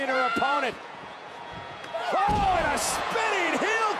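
A heavy thud of a body landing on the wrestling ring mat about two and a half seconds in, as a spinning heel kick drops the opponent. Shouting voices come before and with the impact.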